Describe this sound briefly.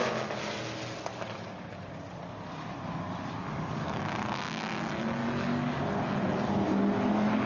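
Dirt-track stock car engines running hard around the oval, loud and rising and falling in pitch as the cars pass.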